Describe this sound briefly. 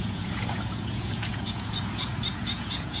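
Muddy ditch water being stirred and lightly splashed by people wading and groping for fish by hand.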